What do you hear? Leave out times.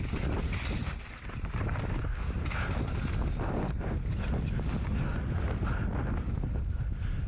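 Mountain bike descending a rough trail at speed: wind buffeting the microphone over the rumble and rattle of tyres and frame on rocks and roots.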